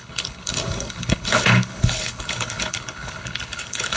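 Plastic model-kit sprues being handled: small clicks and light crinkling of the parts and their plastic bag, with one sharp clack about one and a half seconds in.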